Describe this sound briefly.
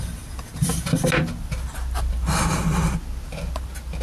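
Scattered knocks, clicks and rubs from objects and wood pieces being handled on a workbench, a few of them sharp and loud.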